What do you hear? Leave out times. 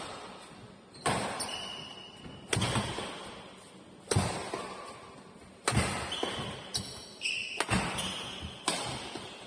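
Badminton rackets striking a shuttlecock in a doubles rally.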